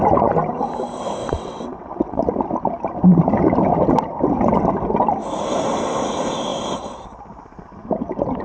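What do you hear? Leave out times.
Scuba diver breathing through a regulator underwater: a short hiss on each inhalation.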